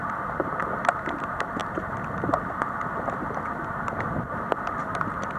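Scattered light taps and ticks over a steady hiss: rain dripping and pattering onto rubble and vegetation, mixed with footsteps on debris. One sharper tap comes near the end.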